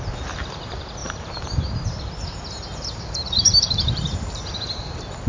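Small birds chirping and trilling in high, thin notes, busiest about halfway through, over a low outdoor hiss. Low rumbling bumps, from wind or handling on the microphone, come and go and grow stronger near the end.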